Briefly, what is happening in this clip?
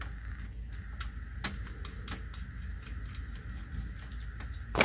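Small clicks and scrapes of a screwdriver and screws on a black 52Pi metal case as it is handled and screwed together.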